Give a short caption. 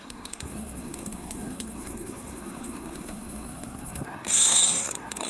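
Drag of a big spinning reel ticking in a fast, high buzz as a hooked fish takes line. A few short spurts come first.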